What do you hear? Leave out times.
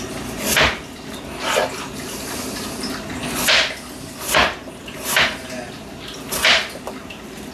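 Knife chopping raw potatoes on a plastic cutting board.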